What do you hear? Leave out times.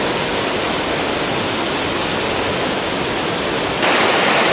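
Waterfall white water rushing over granite ledges in a steady, dense rush. Its level jumps abruptly up or down several times as the recording cuts between spots along the falls.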